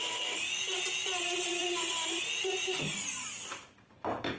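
Handheld rotary tool (micro-grinder) with a small abrasive wheel running at high speed, a steady high whine that changes pitch as the wheel bears on the burnt, carbonized contacts of an electric shower to clean them. About three seconds in it is switched off and winds down, followed by a short knock near the end.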